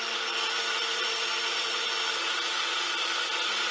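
NutriBullet personal blender running at full speed with a steady motor whine, blending a cupful of liquid ingredients (cream, condensed milk, whiskey).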